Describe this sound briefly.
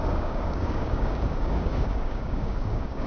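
Road vehicle travelling along a road: steady engine and road noise with a heavy low rumble and no break.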